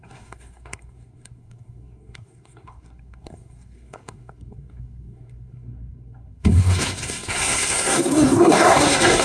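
Crane Whirlton toilet flushed by a wall-mounted flushometer valve: after a few faint clicks, a loud rush of water starts suddenly about six seconds in, swells for a few seconds, then dies away.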